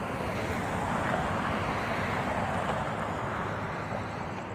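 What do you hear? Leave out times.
Road traffic.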